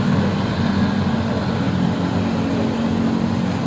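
Diesel engines of a truck-mounted concrete pump and a ready-mix concrete truck running steadily as concrete is fed to the pump, a constant low engine drone.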